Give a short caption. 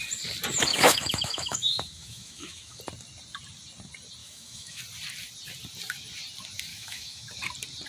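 Labrador puppy splashing and lapping in the shallow water of a plastic kiddie pool as it snaps at floating beetles: soft, irregular small splashes and wet clicks.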